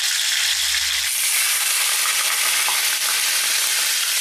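Barracuda steaks frying in hot oil in a pan, with a steady sizzle. About a second and a half in the sizzle becomes louder and brighter, as a brown stew sauce is poured into the hot pan.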